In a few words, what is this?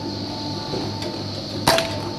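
air rifle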